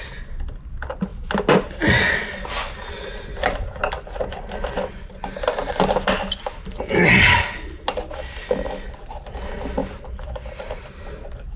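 Hands working electrical wires and plastic wire nuts in the junction box of an electric water heater: scattered small clicks, taps and rustles as the conductors are twisted together and capped. There is one louder rushing burst a little past halfway.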